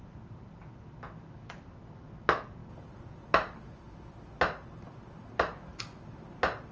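A run of sharp ticks, about one a second, each ringing out briefly. The first couple are faint; after that they are louder and evenly spaced.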